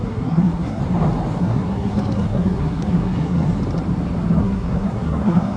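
Steady running rumble of a moving passenger train heard from inside the carriage, with a low hum that swells and fades.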